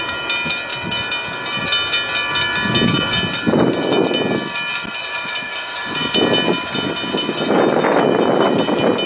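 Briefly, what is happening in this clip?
Level-crossing bells ringing steadily as a GE-powered freight train approaches, with a rumbling noise that rises and falls.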